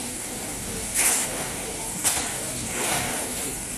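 Sangak bakery machinery, the rotating pebble-bed oven and dough conveyor, running with a steady rumble. Three sharp knocks are spread through it.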